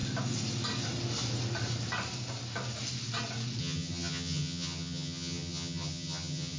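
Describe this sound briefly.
Food sizzling in hot oil in a stainless steel pan, stirred with a wooden spatula that clicks and knocks against the pan now and then.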